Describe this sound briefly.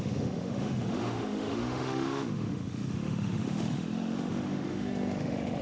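Small Honda single-cylinder four-stroke motorcycle engines running and revving.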